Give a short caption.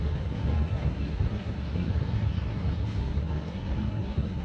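Small passenger boat's engine running steadily as the boat cruises, a continuous low rumble.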